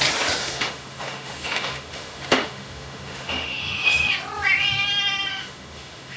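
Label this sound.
cat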